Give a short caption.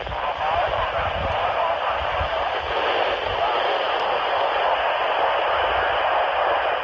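AO-91 satellite's FM downlink through a Yaesu FT-470 handheld's speaker: narrow-band hiss with garbled voices of stations calling through the satellite.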